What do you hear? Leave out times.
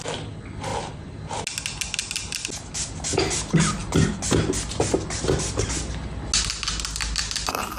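Close-up handling of hair-care tools: rapid clicking, tapping and scratching of plastic and bristles, with crackling.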